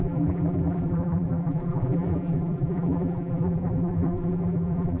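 Diesel engine of a Hino PDG-KV234N2 city bus running steadily, heard from inside the cabin.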